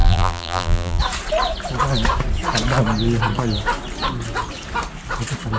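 Chickens clucking, many short calls one after another.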